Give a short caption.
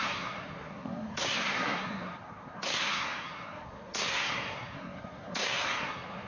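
Ruger 10/22 semi-automatic rifle firing Aguila Interceptor 40-grain .22 LR hyper-velocity rounds.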